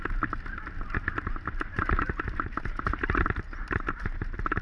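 Bicycle rattling and clattering as a dog tows it over bumpy grass, a fast, irregular run of knocks and clicks.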